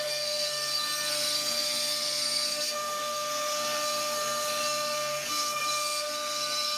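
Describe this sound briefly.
Holztek high-speed six-sided CNC drilling machine running as it machines a wood panel: spindle whine over the steady rush of its dust extraction.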